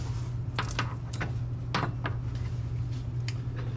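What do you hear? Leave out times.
Scattered metallic clicks, clinks and knocks as spark plug wire boots are pulled and tools handled at the plugs of an air-cooled VW flat-four engine.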